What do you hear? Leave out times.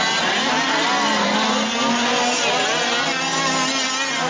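A pack of gas-powered 1/5-scale RC off-road trucks racing, their small two-stroke engines revving up and down over one another in a continuous buzz.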